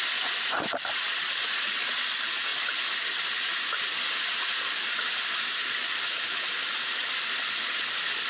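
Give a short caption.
Storm runoff rushing into a street drain grate, a loud steady rush of water.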